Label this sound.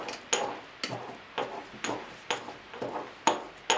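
metal strikes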